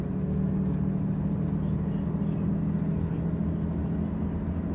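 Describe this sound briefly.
Volvo Citybus double-decker under way, heard from inside the saloon: a steady engine and drivetrain drone with a fainter whine that slowly rises in pitch as the bus gathers speed.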